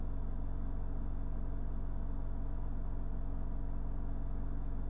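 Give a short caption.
Beko front-loading washing machine in the final minutes of its cycle, drum and motor running at a steady speed: a constant deep hum with a few steady tones over it, typical of the final spin.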